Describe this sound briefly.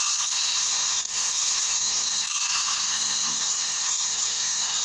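Steady hiss.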